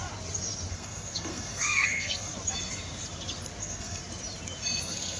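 A crow caws once, harshly, about one and a half seconds in, over a faint steady low hum and a few faint bird chirps.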